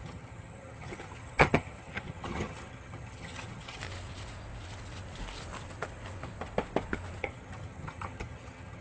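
Scattered light clicks and taps of small objects being handled, two louder ones close together about one and a half seconds in and a quick run of several near the end, over a faint steady hum.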